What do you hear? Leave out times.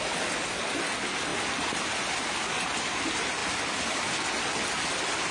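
Steady hiss of water that does not let up, with a few faint ticks standing out.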